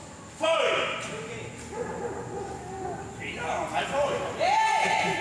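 Speech only: a voice in a large room, with words the recogniser did not catch and some strongly swooping, exaggerated intonation.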